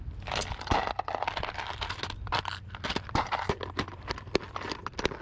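Close rustling and crinkling with many sharp clicks, starting about half a second in: fishing tackle being rummaged through and handled while a soft-plastic swim bait is got out.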